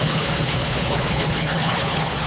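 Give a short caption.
Diesel-hauled freight train moving on the rails: a steady low locomotive engine drone over the rumble of rolling cars.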